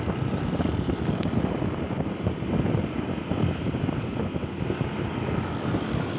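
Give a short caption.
Motorcycle engine running while riding at speed, mixed with steady wind rush.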